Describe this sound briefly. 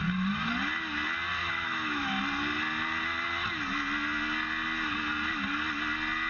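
Formula SAE race car engine heard close up from the car's roll bar, revving up and down over and over as the car accelerates out of corners and brakes into them.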